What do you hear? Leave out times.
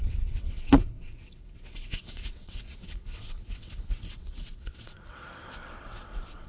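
Close-miked ASMR hand sounds: palms and fingers rubbing together and crackling right at the microphone, a dense run of fine crisp crackles and clicks.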